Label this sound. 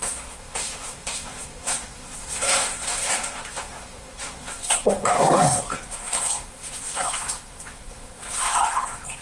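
water splashing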